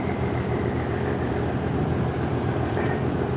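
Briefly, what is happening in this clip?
Truck engine running on a chassis dyno, held at high revs with its pitch stepping down a couple of times.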